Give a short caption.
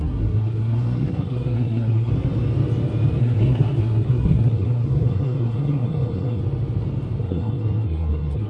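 Mercedes-Benz OM906 LA inline-six turbodiesel of a 2003 Citaro city bus driving through its ZF 5HP 502 C automatic gearbox, heard from near the engine.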